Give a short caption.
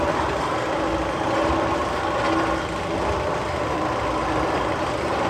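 Steel roller coaster chain lift (Magnum XL-200) hauling a loaded train up the lift hill: a steady mechanical rumble and clatter from the chain and track.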